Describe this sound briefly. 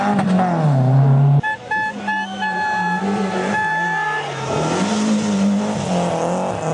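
Small hatchback rally cars' engines revving hard through corners.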